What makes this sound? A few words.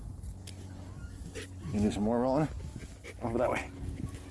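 dog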